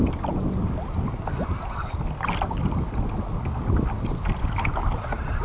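Wind buffeting the camera microphone over water lapping against a plastic kayak hull, with scattered small splashes and ticks.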